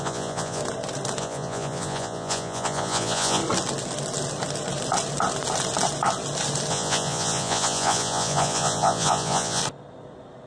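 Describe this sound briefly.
Egg fried rice sizzling in a non-stick frying pan as a spatula stirs and scrapes it, with many small scrapes and taps.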